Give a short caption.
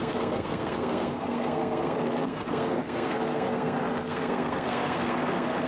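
2008 New Flyer D40LF city bus with its Cummins ISL diesel and automatic transmission, heard from inside the cabin while driving. The steady drone of the engine and drivetrain changes in pitch a few times as the bus pulls along.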